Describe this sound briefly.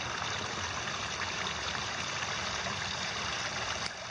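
Water of a pondless waterfall spilling over a stone ledge and running through a shallow gravel-and-boulder stream bed: a steady splashing trickle.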